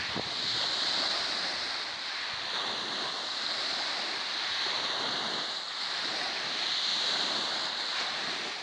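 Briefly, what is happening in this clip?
Small sea waves breaking on a pebble beach.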